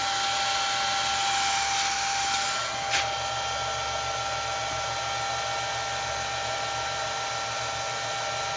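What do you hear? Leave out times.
Steady whir with a high, steady electrical whine and a low hum, from an Allen-Bradley PowerFlex 70 variable frequency drive running on test.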